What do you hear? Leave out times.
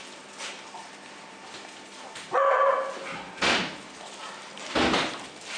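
Brown bear cubs calling.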